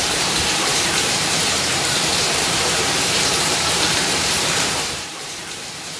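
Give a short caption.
Water pouring from a spout into the stone basin of an old washhouse, a steady splashing rush.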